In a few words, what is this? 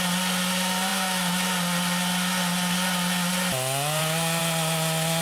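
chainsaw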